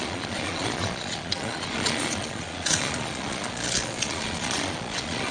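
A child nibbling and chewing a snack: faint crunching with scattered small clicks, one a little louder about two and a half seconds in.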